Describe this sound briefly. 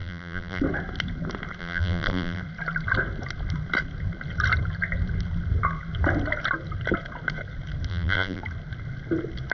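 Underwater sound picked up by a submerged action camera: a low, muffled surge of moving water with frequent irregular clicks and taps.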